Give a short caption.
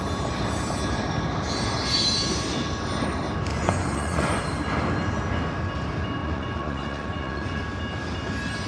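Freight train of autorack car carriers rolling past: a continuous rumble of wheels on rail, with a thin steady squeal of the wheels held throughout.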